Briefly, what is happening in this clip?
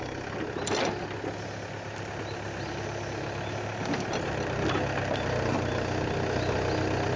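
Yanmar B7 mini excavator's diesel engine running steadily at working speed while the bucket digs into stony soil and roots, with bursts of clattering and scraping from the bucket.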